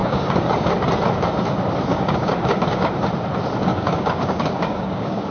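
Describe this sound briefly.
Steam locomotive working hard as it passes.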